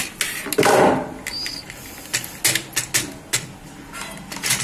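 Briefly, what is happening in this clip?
Irregular plastic clicks, taps and rattles from wires and a screwdriver being worked into the terminals of a plastic modular switchboard.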